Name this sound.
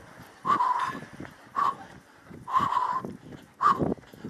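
breathing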